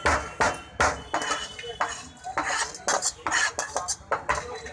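Metal utensils clanking against cookware during food preparation: a run of sharp, irregular knocks, several a second.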